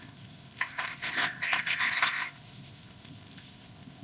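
Loose plastic LEGO pieces clicking and clattering against one another as hands rummage through a pile on a tabletop: a flurry of light clicks lasting about a second and a half, starting about a second in.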